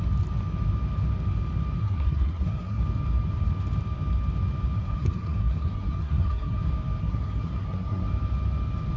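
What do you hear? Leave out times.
Inside the cabin of an Embraer E190 jet rolling along the runway after landing: a loud, steady low rumble from the wheels and airframe under the whine of its CF34 engines.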